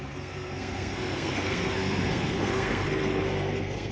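Heavy loaded multi-axle truck driving past close by: diesel engine and tyre noise that swell as it nears, peak about two to three seconds in, then ease slightly as it moves away.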